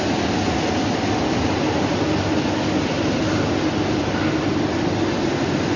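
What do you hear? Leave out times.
1998 OMET Multifilm 520 FP multi-unit UV flexo label printing press running in production: a loud, steady machine hum with a constant hiss over it, unchanging throughout.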